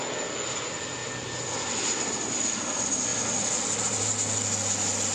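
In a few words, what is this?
turboprop aircraft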